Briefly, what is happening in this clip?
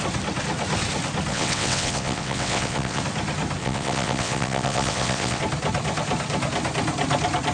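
Boat engine running steadily, with no change in pace.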